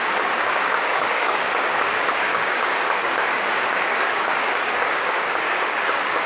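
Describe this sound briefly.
A large audience applauding in a concert hall, steady and sustained, with louder claps falling into an even beat through much of it.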